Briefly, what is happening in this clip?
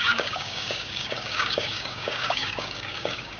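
Metal spoon stirring a milky, sugared liquid in an aluminium pot, with a steady swishing and small clicks as the spoon knocks and scrapes the pot's sides. Broken by two short gaps.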